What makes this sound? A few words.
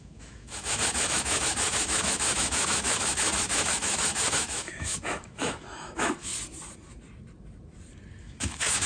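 sander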